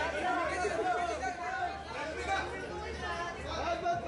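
Chatter of several people talking over one another in a large hall, over a low steady hum.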